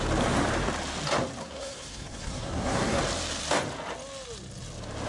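Crushed stone pouring and rattling out of a tipped dump-truck bed as the Mitsubishi Fuso truck's diesel engine runs low underneath. Two sharp knocks, each followed by a short squeak that rises and falls, come about every two and a half seconds.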